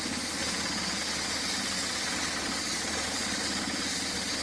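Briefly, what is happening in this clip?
Sikorsky UH-60M Black Hawk helicopters running on the ground as they taxi, their main rotors turning: a steady mechanical beat from the rotors over the sound of the twin turboshaft engines.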